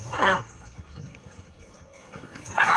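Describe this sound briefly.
Loud animal calls in short bursts.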